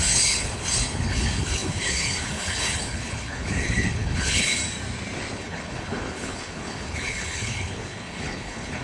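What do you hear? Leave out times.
BNSF freight train's boxcars rolling past, a steady low rumble of steel wheels on rail.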